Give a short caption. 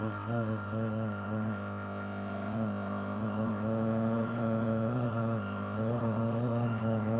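Maruyama BL-9000 backpack leaf blower's two-stroke engine running at a steady, unchanging pitch, with the rush of air from the nozzle blasting leaves.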